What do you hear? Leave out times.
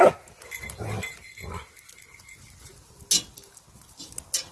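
Dogs fighting, barking in a string of short bursts.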